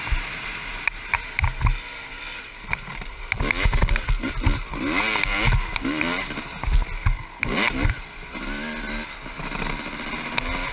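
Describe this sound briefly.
1996 Honda CR250's single-cylinder two-stroke engine under a rider's throttle.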